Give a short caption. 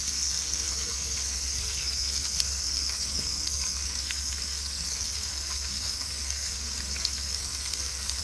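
A steady, high-pitched chorus of insects over a low rumble.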